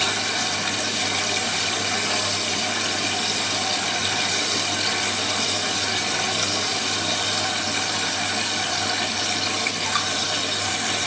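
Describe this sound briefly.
Indesit front-loading washing machine taking in water.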